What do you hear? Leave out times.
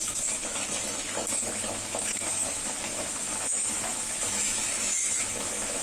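Raw nimki dough pieces being pushed off a board with a knife into hot oil in a kadai.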